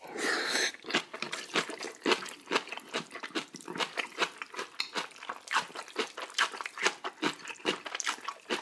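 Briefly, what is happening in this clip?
Close-up wet eating sounds of spicy ramen noodles and kimchi: a fast, continuous run of small wet chewing clicks and smacks.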